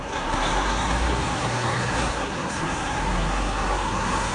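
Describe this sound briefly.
Mercedes-Benz semi-truck's diesel engine running as the truck creeps past at close range, with tyre noise.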